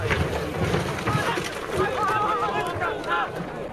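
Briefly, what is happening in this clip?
Sound of rally crash footage: spectators' voices, with a rally car's engine and sharp knocks from the crash.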